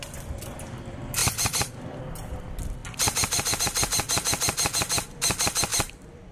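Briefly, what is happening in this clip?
Airsoft rifle firing three fully automatic bursts of rapid, evenly spaced shots.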